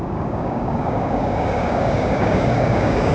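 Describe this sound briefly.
A train crossing the steel railway bridge overhead: a heavy rumble that grows steadily louder.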